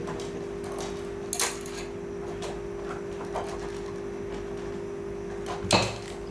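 Light clicks and knocks of fishing rods being handled, with the sharpest knock about five and a half seconds in, over a steady hum.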